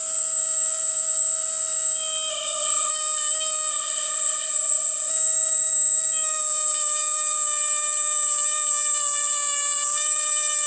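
Die grinder running steadily, grinding ribs out of a small part: a loud high whine over a hiss, its pitch wavering slightly throughout.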